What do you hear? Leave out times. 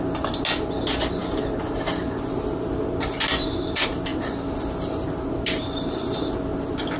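Graham crackers being laid in a glass baking dish and broken to fit.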